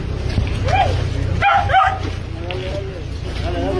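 Mixed-breed dog crying in short, high, rising-and-falling whines and yelps, once about a second in and again louder around two seconds in, in distress.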